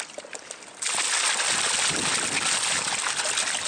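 Water and live fish pouring out of a tipped plastic tub into shallow lake water: a loud rushing splash that starts suddenly about a second in, after a few small knocks.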